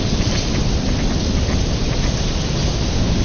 groß neuendorf, oder: river bank - the city, the country & me: reed
stormy afternoon, reed rustling in the wind, some ducks and a barking dog in the distance
the city, the country & me: january 3, 2015
Letschin, Germany, January 2015